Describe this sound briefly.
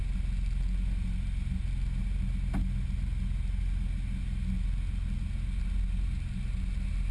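Jet ski running steadily with water rushing against its hull: a constant low rumble.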